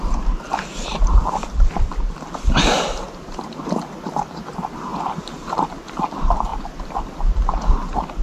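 Kangal shepherd dog licking the last of the raw egg white from a bowl: quick, irregular wet licks and small taps against the bowl, with one short breathy burst about three seconds in.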